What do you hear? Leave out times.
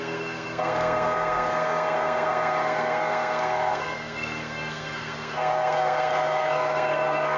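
Amtrak Cascades passenger train's multi-tone horn sounding a series of blasts as the train arrives.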